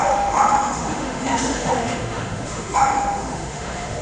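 A dog barking several times, the loudest barks at the start and about three seconds in.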